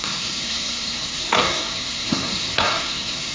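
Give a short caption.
Sandpaper rubbed by hand along the edges of a stack of wooden panels, a rasping hiss.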